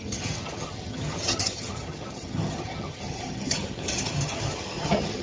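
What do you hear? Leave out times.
Metallic clinks and clicks from bent steel wire and a 3D CNC wire bending machine, over a low machine hum.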